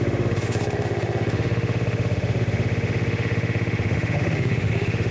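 An engine running steadily with an even, fast throb.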